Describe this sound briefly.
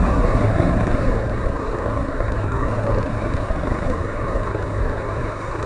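Honda XL600R's 589cc single-cylinder four-stroke engine running steadily as the bike is ridden over a rough grass track.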